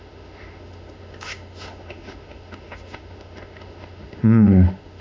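A person quietly chewing a forkful of crispy pan-fried croaker, with faint soft clicks, then a short vocal sound near the end.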